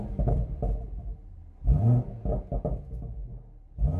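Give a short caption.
BMW M140i's turbocharged straight-six revved through its stock exhaust in Sport mode while standing still.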